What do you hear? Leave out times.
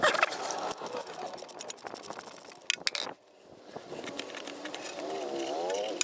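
Ratchet wrench clicking and knocking against metal as the cartridge oil filter housing cap of a 2014 Chevy Sonic is loosened and unscrewed.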